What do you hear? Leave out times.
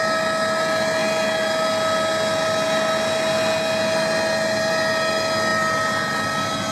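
Helicopter cabin noise heard from inside: a steady, high turbine whine of several constant tones over the rush of the rotor and engine. The mix shifts slightly a few times.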